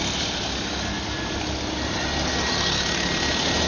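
Go-kart engines running as karts drive past on the track: a steady engine drone that swells a little near the end.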